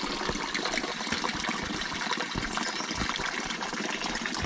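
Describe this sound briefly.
Running water trickling and splashing steadily, with many small scattered clicks and taps over it.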